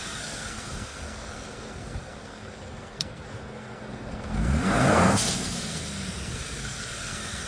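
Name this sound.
car engine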